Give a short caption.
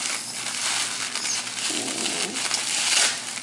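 Thin plastic packaging bag crinkling as it is handled and pulled apart by hand.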